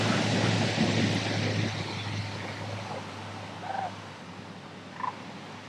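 A heavily loaded dump truck pulling an equipment trailer drives off. A broad rushing noise over a steady low engine hum is loudest at first and fades steadily as the truck moves away.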